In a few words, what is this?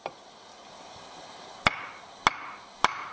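ice spud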